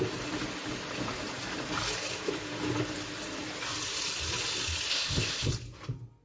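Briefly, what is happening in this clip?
Kitchen tap running into a stainless steel sink and splashing over lettuce leaves being rinsed in a steel bowl.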